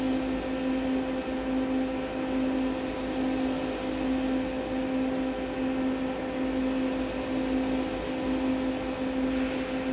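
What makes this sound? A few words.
subway train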